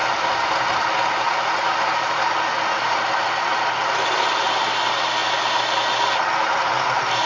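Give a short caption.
Bi-metal hole saw, 1-5/8 inch at 250 rpm in a large drill press, cutting through 1-inch-thick steel plate with a steady grinding, scraping noise.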